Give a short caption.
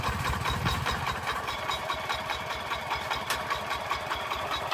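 The single-cylinder diesel engine of a two-wheel hand tractor running, with a rapid, even chugging beat of its firing strokes.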